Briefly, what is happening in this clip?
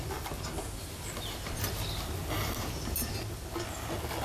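Hands working yarn threads on a small wooden hand loom: faint rustling with scattered light clicks and taps of wood, over a low steady hum.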